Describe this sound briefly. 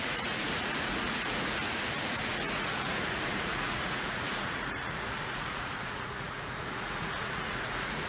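Freewing T-33 Shooting Star RC jet's electric ducted fan and the wind rushing over the airframe, recorded on board: a loud, steady rushing hiss.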